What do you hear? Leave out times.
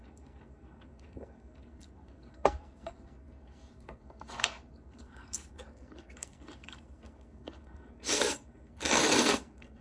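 A person slurping spaghetti eaten with chopsticks. There are two pairs of loud slurps.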